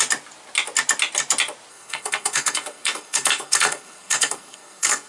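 TI-99/4A computer keyboard keys being tapped in quick runs of clicks, several a second, with short pauses between the runs and a single click about five seconds in. The keys are the E/S/D/X cursor keys and the space bar, moving a cursor around a drawing grid and filling in squares.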